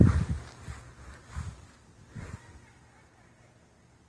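Soft low footsteps, with a little rustle, of a person walking backwards while filming. There are about four of them, less than a second apart, fading out by about three seconds in.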